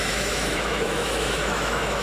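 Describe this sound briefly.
Abrasive grit blasting: compressed air and grit jetting from a hand-held blast nozzle onto a truck frame's steel, stripping rust and paint to bare metal. A steady, loud hissing roar that runs without a break.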